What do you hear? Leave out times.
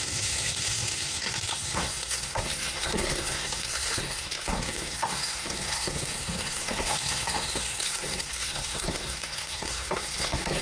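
Pea, corn and cheese fritters sizzling in oil on a nonstick griddle pan: a steady high hiss, with a spatula clicking and scraping against the pan as they are flipped and pressed.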